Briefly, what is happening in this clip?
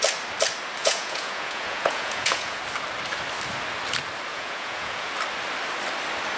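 Airsoft gunfire in a forest skirmish.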